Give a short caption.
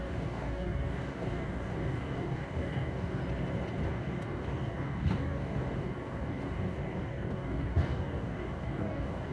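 Ride inside a MIA Mover automated people-mover car, a rubber-tyred train running along its guideway.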